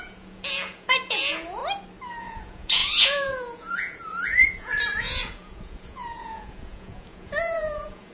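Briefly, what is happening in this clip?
Indian ringneck parakeet calling: a quick string of short whistled notes that swoop up and down in pitch, broken by a few harsh screeches.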